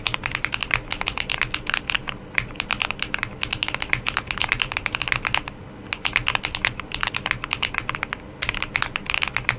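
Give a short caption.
Typing on a Hello Again M0110 custom mechanical keyboard with lubed Akko Silver linear switches and tape and foam mods.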